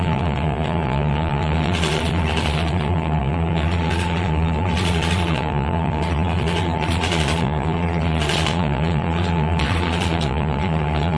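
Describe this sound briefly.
Transjakarta bus running, heard from inside the cabin: a steady engine and road rumble with a steady whine over it, and a few rattles along the way.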